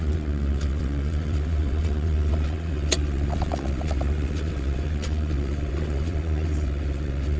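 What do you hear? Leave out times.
Land Rover Td5's five-cylinder turbodiesel running as the vehicle drives off-road, a steady low rumble.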